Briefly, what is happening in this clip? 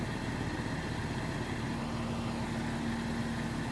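Rice combine harvester's engine running steadily.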